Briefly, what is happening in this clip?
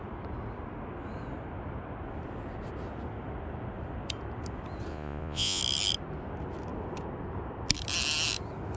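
Steady outdoor background rumble, with four short, high hissing bursts at intervals and a few faint clicks.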